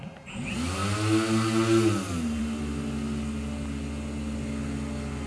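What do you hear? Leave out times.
Electric motors and propellers of an eight-axis ZipZepp hybrid airship.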